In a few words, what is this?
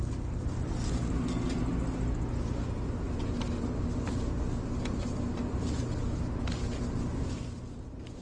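kitchen equipment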